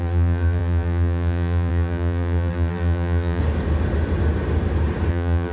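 Pakistan Railways GEU-20 (GE U20C) diesel-electric locomotive standing and idling: its V12 diesel engine gives a steady low rumble.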